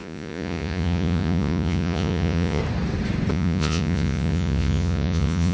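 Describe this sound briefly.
Metal clinking of a ladle, aluminium pans and lids being handled.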